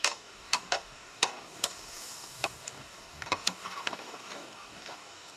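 Metal shashlik skewers knocking and clinking against the steel mangal as they are laid over the coals: a string of sharp, irregular clicks.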